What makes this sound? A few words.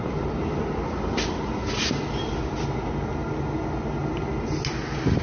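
machine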